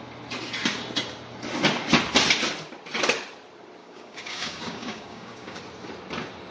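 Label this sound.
footsteps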